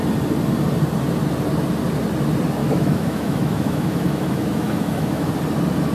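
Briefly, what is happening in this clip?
Steady low rumble of engine and tyre noise, heard from inside a moving road vehicle.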